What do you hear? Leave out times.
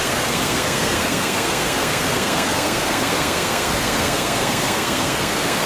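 Waterfall.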